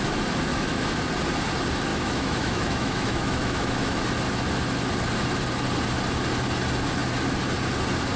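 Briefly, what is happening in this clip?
Heavy truck's diesel engine running steadily under way, with tyre and road noise from a snow-covered motorway, heard from inside the cab.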